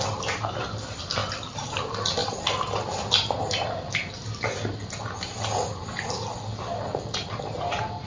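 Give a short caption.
Wet chewing and lip smacking close to the microphone, with fingers squishing rice and curry on a banana leaf: a run of irregular short clicks and squelches over a low steady hum.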